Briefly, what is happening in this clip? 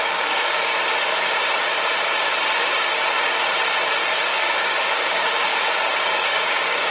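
Handheld gas torch burning with a steady hiss, its flame held on a padlock's steel shackle to heat it.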